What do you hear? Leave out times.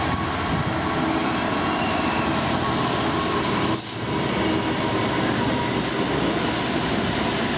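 A convoy of Class 66 diesel-electric locomotives running coupled together, their two-stroke V12 diesel engines droning along with the rumble of wheels on the rails.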